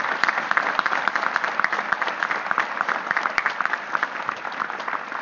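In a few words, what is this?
applause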